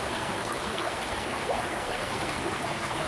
種瓜坑溪, 成功里 Puli Township - Small streams
Brook, In the river, Small streams
Zoom H2n MS+XY
Nantou County, Taiwan